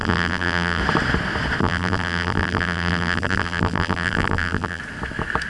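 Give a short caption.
Mountain bike riding down a dirt and gravel track: steady wind rush over the microphone.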